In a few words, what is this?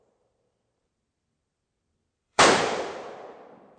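rifle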